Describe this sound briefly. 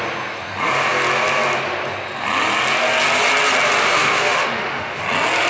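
Grave Digger monster truck's supercharged V8 engine running at full throttle, revving in repeated surges with short throttle lifts between them as the truck jumps and lands.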